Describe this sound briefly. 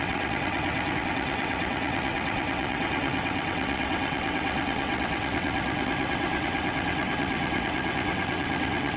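Tractor engine running steadily, driving a PTO-mounted tree shaker through its shaft while the shaker's clamp grips a tree trunk.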